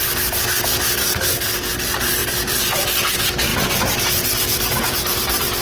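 Sanding sponge rubbed by hand over a stained wooden cabinet door in quick back-and-forth strokes, a steady scratchy rasp. It is scuffing off the clear coat so that primer will adhere.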